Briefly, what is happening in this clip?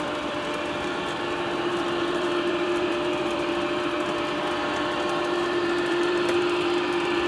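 O scale three-rail model freight train rolling past.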